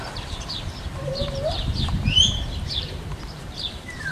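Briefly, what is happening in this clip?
Small birds chirping in quick, short high notes.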